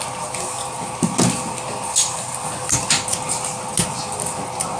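Metal tweezers clicking and tapping against an iPhone XR's rear camera lens ring and glass back while the broken lens cover glass is picked out. A few sharp, separate clicks, the loudest about one and a half seconds in, with others near three and four seconds.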